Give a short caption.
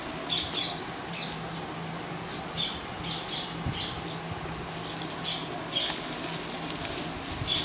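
Plastic bubble wrap crinkling and rustling as it is handled and pulled off a phone box, with some paper rustling.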